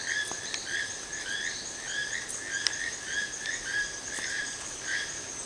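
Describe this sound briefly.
Toucans calling.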